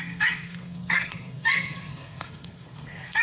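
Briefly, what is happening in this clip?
Grey francolin calling.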